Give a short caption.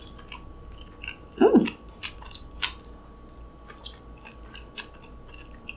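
Close-miked mouth sounds of a person chewing a mouthful of Flamin' Hot Cheeto-crusted fried chicken sandwich with the mouth closed: soft, wet clicks throughout.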